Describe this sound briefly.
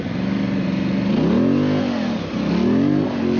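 Polaris Sportsman XP 1000 ATV's twin-cylinder engine running under way, its revs rising and falling again and again as the throttle is worked over uneven ground.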